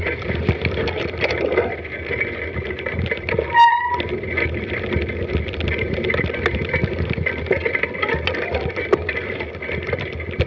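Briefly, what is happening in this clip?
Mountain bike ridden at low speed over a wet, rough forest trail: continuous rumble and rattle of tyres and frame over the ground, mixed with wind noise on an action-camera microphone.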